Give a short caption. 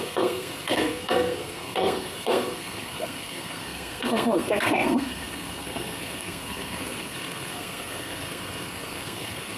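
Metal spatula scraping and knocking against a steel wok during a stir-fry of snow peas and shrimp, over a steady low sizzle.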